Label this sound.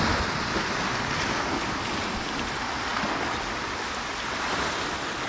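ocean waves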